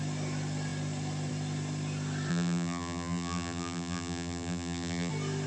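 Steady low hum at an even level, made of several low pitches held without change.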